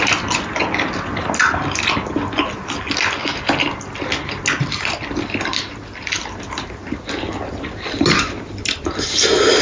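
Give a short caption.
Close-up eating sounds of two people: wet chewing and lip smacking, with a few noodle slurps and scattered clicks of a fork on a plate.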